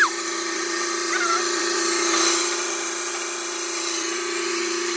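A belt-driven stone saw with a 24-inch water-fed blade running with a steady, even hum. A few short chirps sound over it near the start and about one and a half seconds in.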